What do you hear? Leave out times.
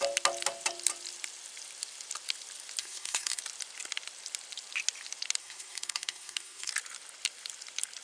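Food frying in oil in a cast iron skillet on a camp stove: a steady crackling sizzle.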